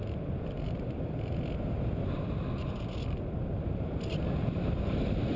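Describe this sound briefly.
Wind rushing over the microphone of a camera mounted on a Radian RC glider in flight.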